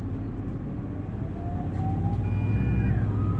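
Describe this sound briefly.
Cabin sound of an Optare Solo single-deck bus driving along.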